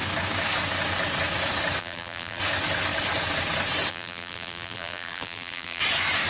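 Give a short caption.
Compressed-air blow gun hissing steadily as it blows dust out of a truck filter, fed by a coiled air hose from the truck's air system. A diesel truck engine idles underneath.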